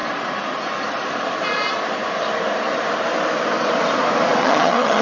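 Highway traffic passing: a steady noise of road vehicles, with one short horn toot about two seconds in. Near the end a bus's engine grows louder as it approaches.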